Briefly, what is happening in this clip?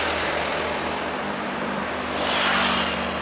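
Diesel trucks passing close by one after another, their engines running under the noise of tyres on the road.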